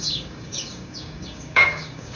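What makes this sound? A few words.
spoon and pan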